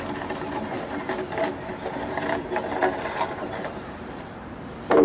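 Acoustic noise performance outdoors: scattered clicks and knocks and faint pitched tones over a steady rumble, then a short, loud pitched blast about five seconds in.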